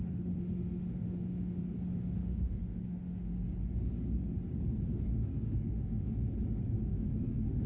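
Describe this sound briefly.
Airliner cabin noise during landing.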